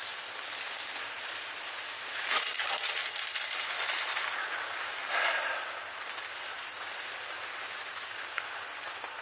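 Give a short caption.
Skis sliding over snow while being pulled up a drag lift: a steady hiss.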